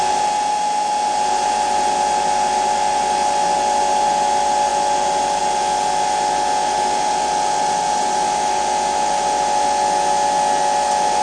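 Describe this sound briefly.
Hardinge Talent 8/52 CNC lathe running, giving a loud, steady high-pitched whine of several close tones over a hiss.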